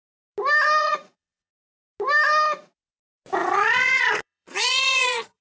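Domestic cat meows played as recorded clips from a phone sound app: five separate meows with silence between them. The first two are short, and the later ones are longer, rising and then falling in pitch.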